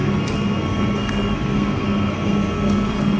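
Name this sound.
machine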